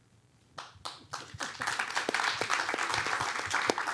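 Audience applause: after a short silence, scattered claps start about a second in and quickly build into steady clapping from many hands.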